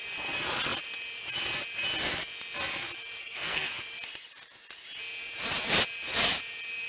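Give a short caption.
Bowl gouge cutting a spinning sugar pine bowl blank on a wood lathe: irregular scraping, shearing cuts that come and go over a faint steady machine whine.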